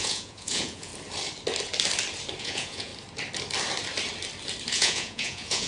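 Clear plastic packet crinkling and rustling in the hands as it is handled and pulled open, in irregular crackly bursts.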